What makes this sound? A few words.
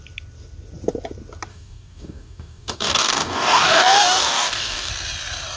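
RC car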